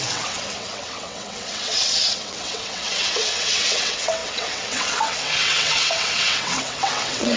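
A kitchen faucet runs on and off into a stainless steel sink as small plastic plant pots are rinsed, with light knocks and clunks of the pots against the sink. The hiss of the water comes and goes, and the knocks are heaviest near the end.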